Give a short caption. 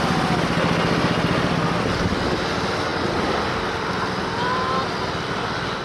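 Steady road noise of motor-scooter traffic, with scooter engines running close by.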